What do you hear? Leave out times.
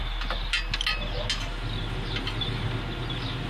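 Socket wrench and long extension clinking against the steel header tubes and flange bolts as the header is bolted on, in irregular sharp metal clicks. A steady low hum runs underneath.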